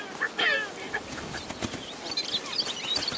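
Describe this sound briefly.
Young Ethiopian wolves squealing and yelping as they play-fight.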